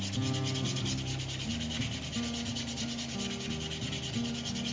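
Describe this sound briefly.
Hand-sanding the edge of a new leather sole and welt on a boot, with quick, even back-and-forth rubbing strokes of abrasive on leather.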